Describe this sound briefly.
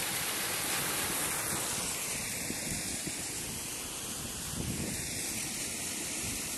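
Spring floodwater rushing over a small waterfall: a steady rushing noise.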